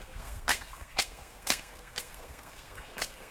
Footsteps in Rain
rain, Weather, footsteps, puddle